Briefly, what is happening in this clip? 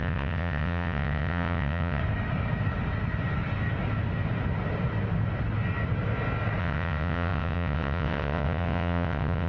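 Jet airliner engines spooling up.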